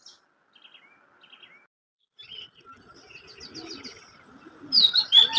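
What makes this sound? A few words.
bird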